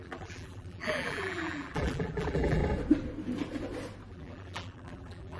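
A woman laughing breathily, followed by small clicks and rustles of a slice of pizza being picked up and handled.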